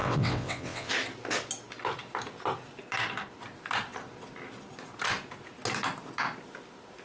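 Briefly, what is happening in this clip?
Irregular clicks, knocks and clatters of plastic and metal parts being handled as the side cover is taken off a Husqvarna 55 chainsaw on a wooden bench, baring the flywheel to get at an ignition coil that gives no spark.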